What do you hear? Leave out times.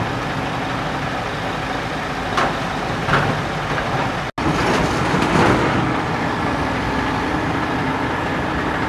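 Compact excavator's diesel engine running steadily, with a few sharp knocks and crunches as its bucket tears into the fire-damaged shed.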